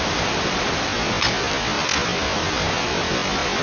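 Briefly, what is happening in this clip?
Katana slicing through a bamboo pole in tameshigiri test cuts: short, sharp cracks, four in all in two close pairs, over a steady hiss.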